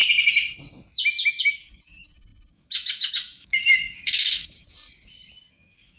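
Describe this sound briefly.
Brown-chested jungle flycatcher singing vigorously.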